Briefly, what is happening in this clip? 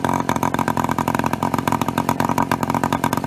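Jawa Babetta 210 moped's 50 cc two-stroke single-cylinder engine running through an Akrapovič-badged silencer, revved a little above idle. The revs hold steady.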